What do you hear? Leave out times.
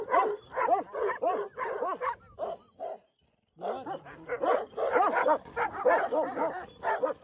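Several large livestock guardian dogs barking and yelping excitedly all at once, a dense, continuous chorus of short calls from dogs held back on leashes while facing another group of dogs.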